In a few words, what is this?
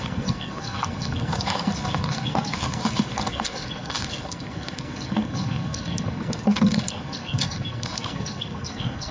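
water splashing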